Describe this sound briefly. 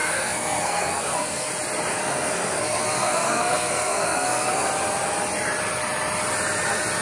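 Shark Rotator Pro ZU782 vacuum running in lift-away mode with its pet multi-tool, suction spinning the tool's brush as it moves over carpet: a steady rush of air with a faint whine that wavers slightly in pitch.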